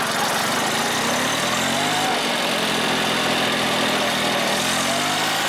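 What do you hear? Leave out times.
Mitsubishi MT1601 compact tractor's diesel engine running, its speed rising and falling several times.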